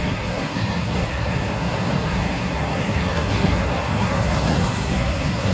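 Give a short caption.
CSX double-stack intermodal freight cars and trailer cars rolling past, steel wheels on rail making a steady, loud rumble.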